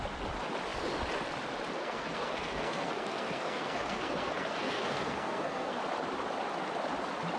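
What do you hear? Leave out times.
Small high-mountain stream running, a steady noise of rushing water.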